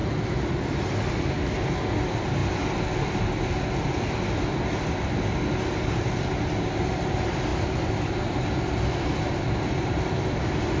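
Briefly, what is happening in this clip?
Double-decker plastic bag bottom sealing and cutting machine with servo drive and conveyor, running steadily in production. It makes a loud, even mechanical noise with a low hum and faint high steady tones.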